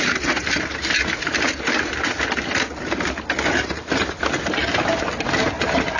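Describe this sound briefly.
A homemade tracked robot's drive motors whirring and its track links clattering fast as it drives and climbs over wooden beams.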